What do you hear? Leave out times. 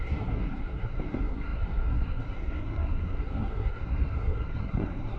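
E231-series electric commuter train running at speed, heard from inside the driver's cab: a steady low rumble of wheels on the rails with a constant high whine above it.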